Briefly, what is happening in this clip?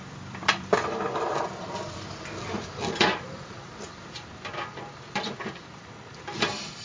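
Irregular metallic knocks and clatter as a circuit board on an aluminium heatsink is handled and set into a sheet-metal case, with a few sharp knocks standing out.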